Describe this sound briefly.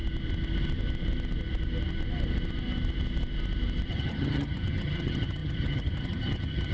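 Boeing 737-700's CFM56-7B engines at taxi idle, heard inside the cabin over the wing as the airliner taxis: a steady whine of several held tones over a deep rumble.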